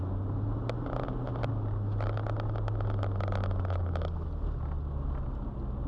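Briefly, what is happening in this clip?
Subaru Forester's engine heard from inside the car, repeatedly revving up and falling back as it is driven hard.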